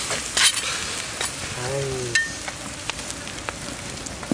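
Whole fish sizzling on a wire grill over hot charcoal, a steady hiss with many small crackles.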